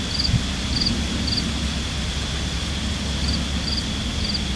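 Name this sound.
cricket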